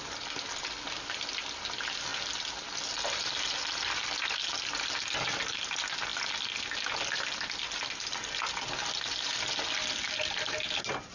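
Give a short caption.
Pomfret fish pieces shallow-frying in hot oil in a non-stick pan, a dense steady sizzle with constant small crackles and pops, the fish fried to golden brown.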